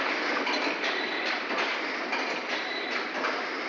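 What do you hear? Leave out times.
Multi-track vertical form-fill-seal pouch packing machine running, a continuous dense clatter of rapid mechanical clicks and knocks.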